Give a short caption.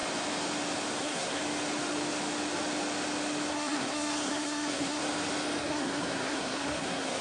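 CNC wood panel nesting router running over a board: a steady, loud whir of the spindle and its dust extraction.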